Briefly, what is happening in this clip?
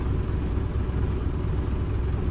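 Scania OmniLink city bus on the move, heard from on board: a steady low rumble of engine and road.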